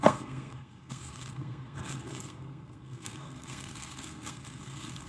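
Thin plastic wrap crinkling and rustling in irregular bursts as it is pulled off and lifted out of a box, with one sharp tap about a third of half a second in.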